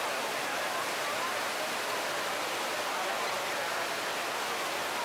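Jewel Changi Airport's Rain Vortex, an indoor waterfall falling from a round opening in the glass roof into its pool, giving a steady, even rush of falling water.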